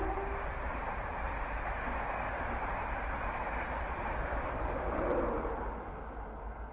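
East Coast express passenger train running through at speed close by: a loud, steady rush of wheels and coaches on the track, easing off near the end as the last coaches pass.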